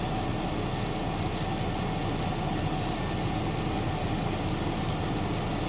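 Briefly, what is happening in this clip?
Claas Lexion combine harvester running steadily while harvesting.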